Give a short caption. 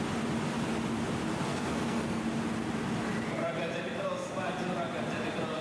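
A GE CC206 diesel-electric locomotive's engine running with a steady low hum as it moves slowly along a station platform, over a constant rushing noise.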